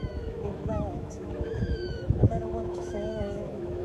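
Gulls calling: about five short, wavering mewing calls spread over four seconds.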